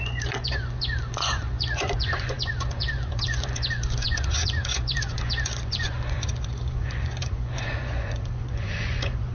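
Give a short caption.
Steel swing chains clinking and jangling as they are handled.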